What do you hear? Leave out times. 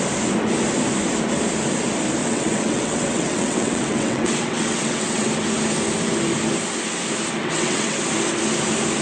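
Compressed-air gravity-feed spray gun hissing steadily as it sprays filler primer, the hiss dipping briefly a few times between passes, over a steady low hum.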